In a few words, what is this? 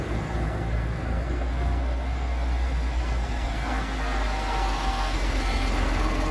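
truck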